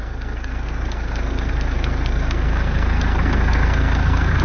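Mitsubishi Delica L400's 4M40 turbo-diesel four-cylinder engine running a little above idle, its revs and loudness creeping up as the cruise-control actuator pulls the throttle tighter with each tap of the set button.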